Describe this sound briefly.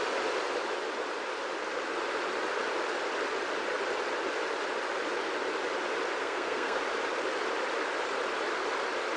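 A wide river flowing.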